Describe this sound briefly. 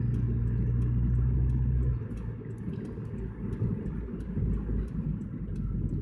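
Car engine and road noise heard from inside the cabin while driving.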